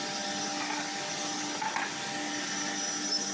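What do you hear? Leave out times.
CNC side-drilling machine running with a steady hum, while a board panel is slid and set on its grid table: a few sharp knocks and a short scrape.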